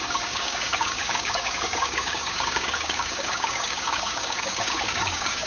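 Kitchen tap running steadily, the stream splashing into a basin of water in the sink.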